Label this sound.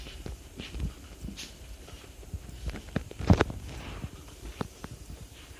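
dog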